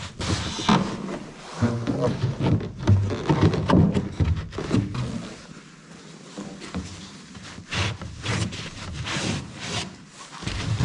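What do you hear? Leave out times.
Wooden blocks and wood strips being handled and pressed into place on a strip-built canoe hull.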